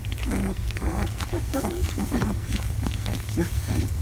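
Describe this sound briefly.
A litter of three-week-old rough collie puppies giving many short, low calls one after another, over a steady low hum.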